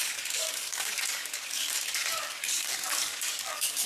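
Plastic Hot Wheels wall track pieces clicking and rattling in a dense, uneven run of small clicks.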